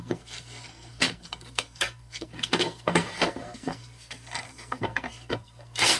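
Small machine screws and nuts being handled and fitted into a 3D-printed plastic CNC part: an irregular run of light clicks and clinks, with a louder brief scraping sound near the end.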